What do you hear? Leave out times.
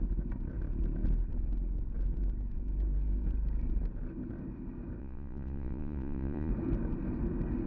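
Steady rumble of wind and road noise on a handlebar-mounted Cycliq Fly12 camera's microphone as a bicycle rides down a street among cars.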